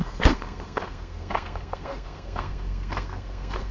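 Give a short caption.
Footsteps on a dirt road, a series of short steps over a steady low rumble.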